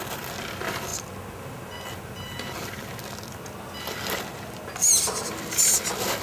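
Tamiya CR-01 Unimog radio-controlled crawler working slowly across stone slabs, its small motor and drivetrain whirring faintly. There are two sharp, high-pitched squeaks about four and a half and five and a half seconds in.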